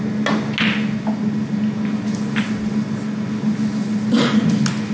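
Snooker shot: the leather cue tip strikes the cue ball, then a sharp click of the cue ball hitting an object ball a moment later. Two more knocks of balls follow near the end, over a steady low hum.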